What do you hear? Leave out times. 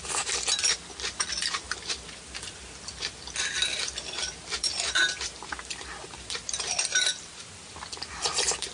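Close-miked eating of thick noodle soup: chewing and slurping mouth sounds, with a metal spoon clinking against the ceramic pot now and then.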